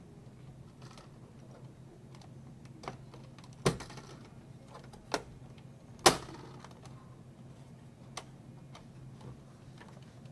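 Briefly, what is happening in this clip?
Sheet-metal case of a slim desktop computer being handled and shifted on a desk: a scattered series of sharp clacks and knocks.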